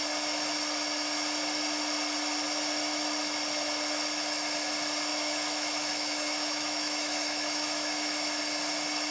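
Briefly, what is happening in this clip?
CNC router spindle running steadily while its small bit carves relief into MDF board: an even whine with a high tone over a cutting hiss, unchanging throughout.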